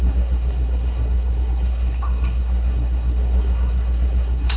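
Steady low electrical hum with a stack of evenly spaced overtones. Over it are a few faint small sounds of whiskey being sipped from a mug and swallowed.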